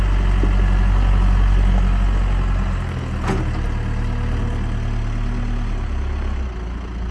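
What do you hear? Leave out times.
Diesel engine of a Case 580 Super M loader backhoe running, its speed rising and dropping several times as the machine drives and works its loader.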